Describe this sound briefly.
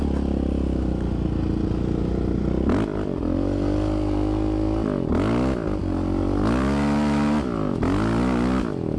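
Yamaha Raptor 700R sport quad's single-cylinder four-stroke engine being ridden, revving up and easing off over and over as the rider works the throttle and gears, with occasional short knocks.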